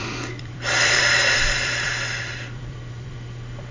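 A woman taking one long, audible breath through the nose or mouth, an airy hiss lasting about two seconds that starts about a second in.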